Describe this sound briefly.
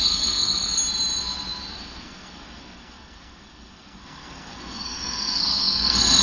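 Madrid Metro Serie 2000 train running into the station and braking to a stop.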